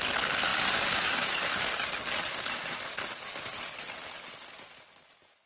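A loud, dense mechanical rattling that starts suddenly and then fades away over about five seconds.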